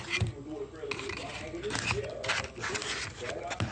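A person's voice talking, with a few sharp clicks and scrapes of a plastic pistol holster being handled in a foam-lined case.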